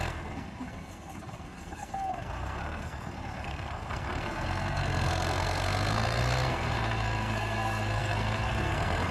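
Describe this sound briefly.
Two diesel farm tractors running hard under heavy load, pulling a sugarcane-laden trolley up a ramp.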